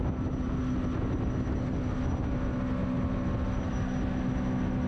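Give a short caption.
Mini jet boat's engine running at a steady high speed, holding one even pitch as the boat runs along the river.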